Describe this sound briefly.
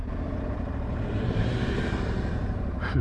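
Aprilia Tuareg 660 parallel-twin motorcycles pulling away on dirt, engines running under a steady low rumble.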